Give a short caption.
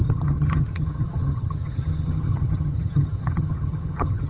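Sit-on-top kayak being paddled out through breaking surf: water sloshing and slapping against the hull and paddle.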